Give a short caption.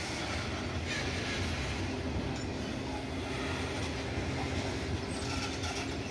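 Freight wagons rolling past: steel wheels rumbling and clattering over the rails.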